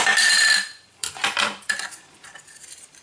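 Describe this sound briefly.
Plastic toy knife knocking on a plastic cutting board as a velcro-joined toy strawberry is cut.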